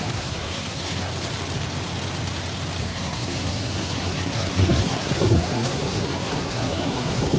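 Heavy rain falling on a moving car's roof and windshield, heard from inside the cabin as a steady hiss over low road noise. Two short, louder low thumps come about four and a half seconds in.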